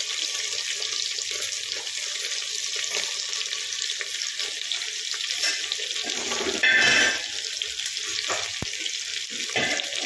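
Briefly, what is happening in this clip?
Chopped onions sizzling in hot oil in an aluminium pressure cooker, a steady hiss.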